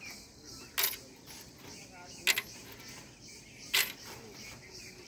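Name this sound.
rebar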